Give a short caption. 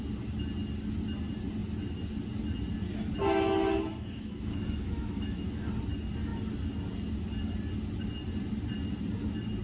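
Tri-Rail commuter train running with a steady low rumble, heard from inside a passenger coach.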